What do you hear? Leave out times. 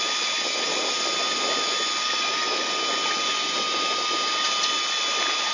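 Electric fishing reel's motor whining at one steady pitch as it winds in a hooked fish under load.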